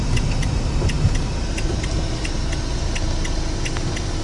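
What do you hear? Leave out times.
Low engine and road rumble heard from inside a car's cabin while it drives slowly through junctions, with the turn-signal indicator ticking at an even rate through much of it.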